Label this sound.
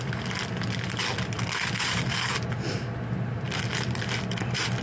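paper packaging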